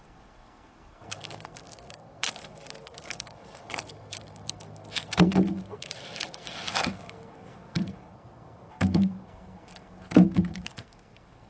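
Freshly sawn white oak planks being handled and laid down on a pile of logs: sharp wooden cracks and rustling, then several hollow wooden knocks as the boards strike the logs and each other, with a scrape as one slides into place.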